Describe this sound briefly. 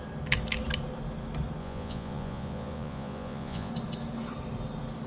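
Computer keyboard keys and mouse buttons clicking in scattered clusters.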